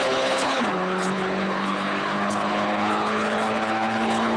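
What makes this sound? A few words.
race car engine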